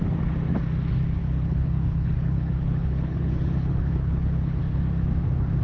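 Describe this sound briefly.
A vehicle's engine running steadily at an even speed, with road and wind noise.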